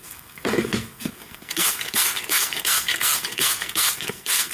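Handheld trigger spray bottle misting the soil of a seed tray: a quick run of short hissing spritzes, about three to four a second, starting a little under two seconds in after some brief handling of the bottle.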